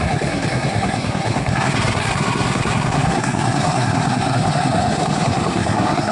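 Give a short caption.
Small engine of a mini power tiller running steadily as it tills wet paddy mud.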